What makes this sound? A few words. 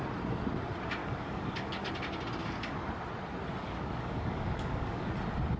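roller coaster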